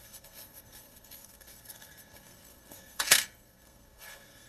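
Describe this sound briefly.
Paper towel rustling and crinkling in the hands as small nickel-plated screws are rubbed dry in it.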